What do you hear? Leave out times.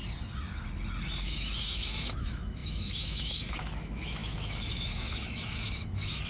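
Axial SCX24 micro RC crawler's small electric motor and gears whining in stop-start stretches as it is driven over rocks, over a steady low rumble.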